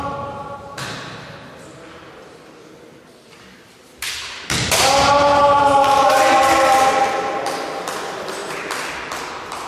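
Kendo kiai: about four and a half seconds in, a sharp shinai strike and stamp on the wooden floor, then a long drawn-out shout held on one pitch that fades into the hall's echo, the sound of a scoring attack. It opens on the fading tail of an earlier held shout, and a light knock comes near the end.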